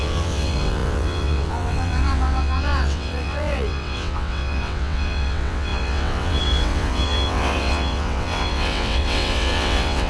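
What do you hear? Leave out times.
Tractor-trailer truck's reversing alarm beeping repeatedly in short high beeps over the steady low running of its diesel engine as the rig is manoeuvred.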